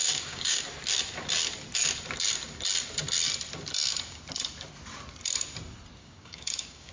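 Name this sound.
ratchet wrench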